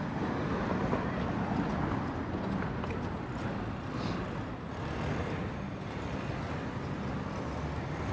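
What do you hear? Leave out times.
City street traffic.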